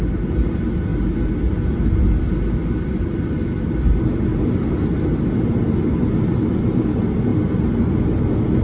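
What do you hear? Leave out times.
Cabin noise of a Boeing 737-800 taxiing, heard from a window seat over the wing: a steady low rumble from its CFM56 engines at taxi power and the rolling gear, with a faint steady whine above it.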